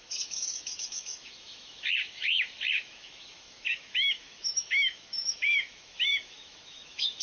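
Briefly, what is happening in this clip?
Songbirds singing: a run of short high chirps and quick trills, phrase after phrase with brief pauses between.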